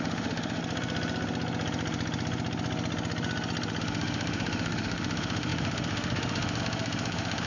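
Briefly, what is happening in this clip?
Two-wheel hand tractor's single-cylinder diesel engine running steadily under load as it plows a flooded rice paddy on steel cage wheels.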